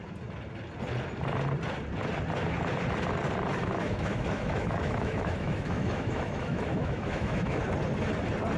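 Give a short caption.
RVZ-6M2 tram running along the rails.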